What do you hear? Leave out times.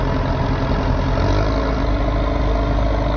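Diesel engine of an old Caterpillar wheel loader running steadily while the machine sits stuck in deep mud.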